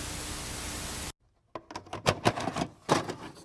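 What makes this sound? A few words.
VCR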